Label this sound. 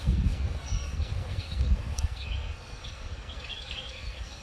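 bird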